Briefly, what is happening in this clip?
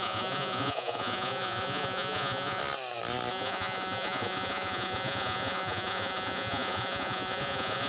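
Stihl 070 two-stroke chainsaw pull-started.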